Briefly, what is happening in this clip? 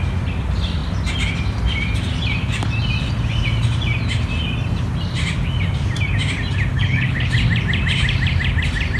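Songbirds chirping and calling in a steady chorus.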